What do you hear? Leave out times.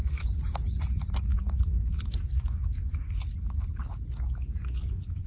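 Baby macaque biting into and chewing ripe strawberries: a run of short, wet, crunchy clicks and smacks throughout, over a steady low rumble.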